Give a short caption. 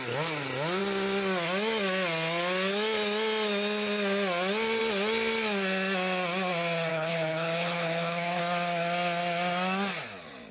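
Stihl two-stroke chainsaw cutting through log rounds at full throttle, its pitch wavering under load. It eases off and revs a few times between two long cuts.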